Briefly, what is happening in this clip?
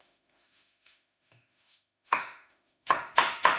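Chef's knife chopping garlic on a wooden cutting board with quick, rhythmic strokes.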